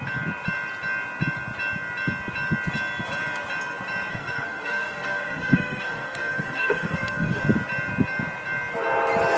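Safetran grade-crossing bell starts ringing just after the warning lights begin to flash and keeps up a steady ringing. About eight and a half seconds in, the horn of the approaching Amtrak passenger train joins it and grows louder.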